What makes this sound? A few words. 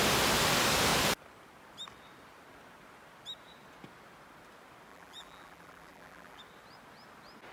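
river water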